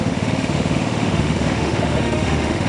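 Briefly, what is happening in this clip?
Small engine of a roadside sugarcane juice crusher running steadily.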